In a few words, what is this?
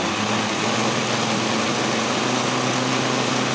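blender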